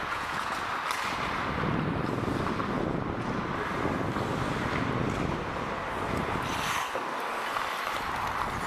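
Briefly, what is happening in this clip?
Ice hockey play heard from a referee's helmet camera: a steady scraping rush of skates on the ice, with frequent knocks and clicks of sticks and puck.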